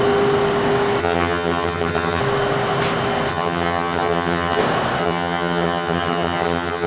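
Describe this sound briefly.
Steady whir of a running SMTW H163 cylindrical grinder, mostly the cooling fan of its 15 HP grinding-wheel motor, with a steady hum tone: a smooth, quiet-running machine.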